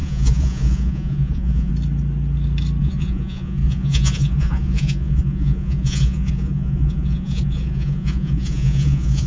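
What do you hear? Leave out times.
Scattered light metallic clicks and clinks of a parking brake shoe and its springs and hardware being handled and fitted against the rear axle backing plate. Under them runs a steady low hum.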